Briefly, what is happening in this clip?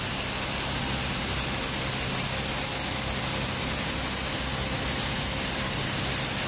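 SATA 5000 RP spray gun with a 1.3 mm nozzle spraying paint.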